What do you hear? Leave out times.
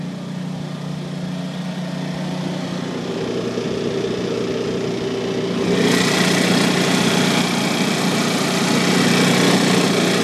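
Generac Guardian 8 kW natural-gas standby generator running steadily on backup power after its automatic transfer switch has switched over, the engine hum growing louder as it is approached.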